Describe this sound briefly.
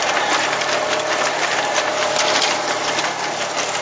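Reaper-binder at work, its cutter bar and mechanism clattering rapidly and evenly over a steadily running engine.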